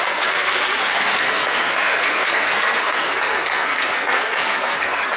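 Large audience applauding steadily, fading away near the end.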